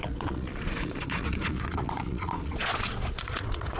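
Beagle puppy eating dry kibble from a plastic tub, with irregular crunches and clicks as it chews.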